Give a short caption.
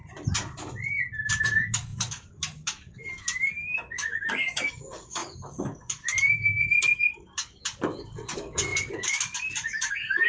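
Parent white-rumped shama (murai batu) calling over and over in alarm as its chicks are about to be taken from the nest box: short rising-and-falling whistled notes among sharp clicks.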